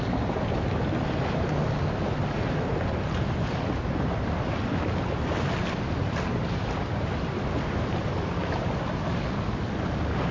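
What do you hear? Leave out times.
Wind blowing across the microphone with a steady low rumble and a few stronger gusts, over the wash of river water lapping onto a flooded walkway.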